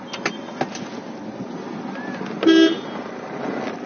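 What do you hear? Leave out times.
Street traffic heard from inside a car.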